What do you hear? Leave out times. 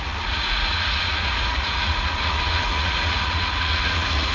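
Go-kart engine running hard, heard from on board the kart.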